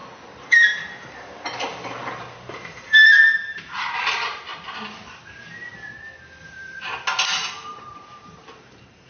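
Steel plates and tooling being set down and shifted on a hydraulic press bed: sharp metal clanks that ring briefly, the three loudest about a half, three and seven seconds in, with a scrape of metal sliding on metal between them.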